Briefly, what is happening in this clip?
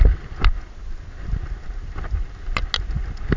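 Handling noise from a camera strapped to a black dog as it moves about.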